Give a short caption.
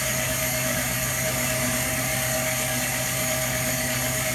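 Primus P6 commercial front-loading washing machine running a 95 °C boil wash, with a steady low motor hum.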